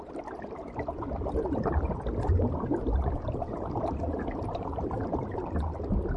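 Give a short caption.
Scuba divers' exhaled regulator bubbles gurgling and rushing, heard underwater as a muffled, steady wash.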